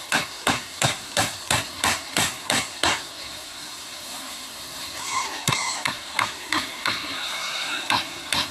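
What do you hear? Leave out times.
Hammer driving nails into wooden boards.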